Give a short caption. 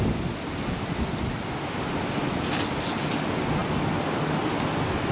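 Steady wind rushing, with gusts buffeting the microphone in an uneven low rumble.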